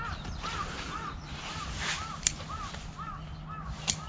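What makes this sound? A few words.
bird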